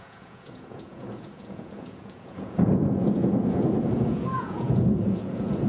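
Steady heavy rain with thunder: a low rumble builds from about half a second in, then a loud close clap breaks about two and a half seconds in and keeps rumbling through the rest.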